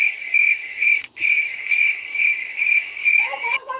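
Insect chirping, cricket-like: one shrill note repeated evenly at about two and a half chirps a second, loud and steady, cutting off abruptly near the end.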